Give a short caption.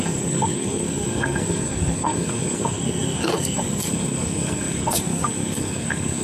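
Outdoor ambience: a steady low hum under a continuous high insect-like whine.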